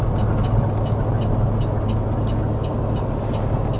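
Caterpillar C15 diesel of a Peterbilt 389 running steadily under way, a low even drone with road noise, and faint light ticking about three times a second.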